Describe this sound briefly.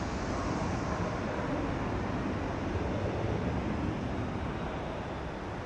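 The twin Pratt & Whitney PT6A-60A turboprops of a Beechcraft King Air 350 at takeoff power, heard from a distance as an even rushing noise.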